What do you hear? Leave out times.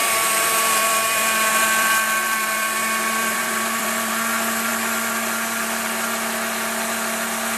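Kenwood immersion (stick) blender running steadily in a tall plastic beaker, emulsifying milk and sunflower oil into mayonnaise.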